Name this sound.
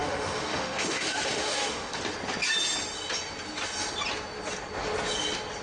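train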